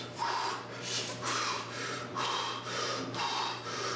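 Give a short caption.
A man breathing hard and fast in quick forceful breaths while holding a loaded barbell on his back between squat reps of a set taken to near failure.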